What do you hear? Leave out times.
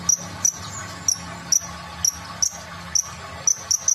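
Male kolibri ninja (Van Hasselt's sunbird) calling.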